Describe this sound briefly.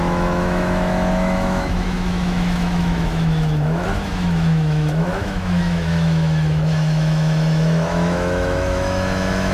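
Racing car engine heard from inside the cockpit while lapping a circuit, held at a nearly steady high pitch for long stretches.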